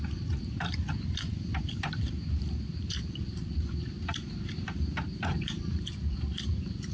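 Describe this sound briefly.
A person eating noodle soup, with irregular sharp chewing and mouth clicks over a steady low rumble.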